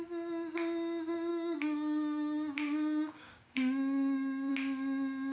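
Finger snaps keeping a slow, even beat, about one a second. Under them run three long, steady held notes, each a little lower than the last.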